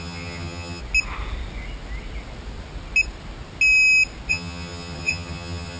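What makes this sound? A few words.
flight controller buzzer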